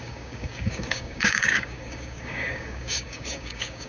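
Light clicks and ticks of a metal crochet hook working yarn, with a short cluster of sharper clicks about one and a half seconds in and fainter ticks later.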